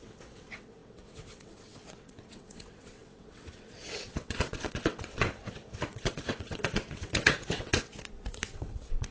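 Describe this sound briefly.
Tarot cards being shuffled by hand.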